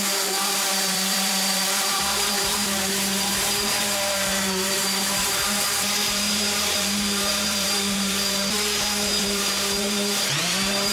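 Wood router spinning steadily on a router sled, flattening a board of pine slices set in epoxy. About ten and a half seconds in, its pitch drops briefly and then comes back up.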